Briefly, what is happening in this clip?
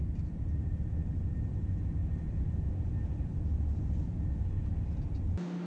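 A train running loud, with several high steady screeching tones from its wheels on the rails.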